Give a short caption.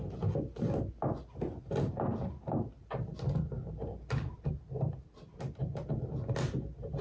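Hard plastic plate being pushed and shifted against a plastic kayak hull as it is fitted over its opening: a series of irregular light knocks and clicks.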